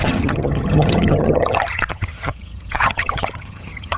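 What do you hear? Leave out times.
Seawater splashing and bubbling around an action camera as it goes in and out of the water, with irregular knocks and scrapes and a gurgle as bubbles rush past. Before that, a steady low rush of wind and water on the microphone.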